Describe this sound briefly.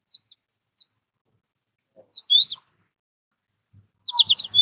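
American goldfinch calling.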